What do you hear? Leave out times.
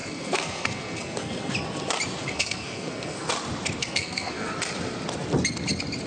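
Badminton doubles rally.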